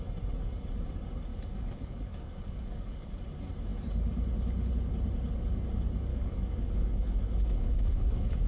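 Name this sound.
car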